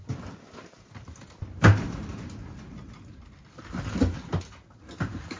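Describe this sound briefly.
Hand work at the base of a corrugated steel wall: irregular knocks, thuds and scraping.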